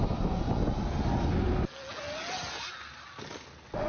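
Wind buffeting the microphone while riding a Sur Ron electric dirt bike fitted with a Torp TC500 controller, with a thin electric motor whine under it. About two seconds in the sound drops abruptly, and a short rising whine is heard as the bike speeds up. The loud wind noise comes back near the end.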